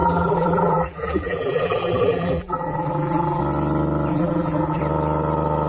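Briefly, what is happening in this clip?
Dogs growling low and continuously at each other over their food, a warning of a fight at the feeding bucket.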